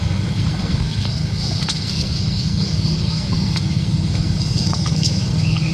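Outdoor ambience: a steady low rumble, with a bird repeating a short rising chirp about four times a second for a couple of seconds, and a few faint clicks.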